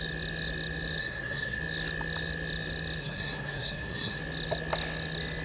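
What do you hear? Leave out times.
Night chorus of frogs and insects: a steady pulsing trill and a steady shrill tone over a low hum.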